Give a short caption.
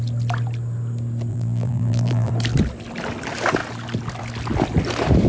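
Alligator gar thrashing and splashing in shallow water at the bank as it is released.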